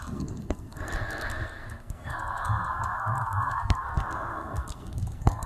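Close-miked ASMR trigger sounds: many soft clicks and taps with low thumps, over a hiss that comes and goes.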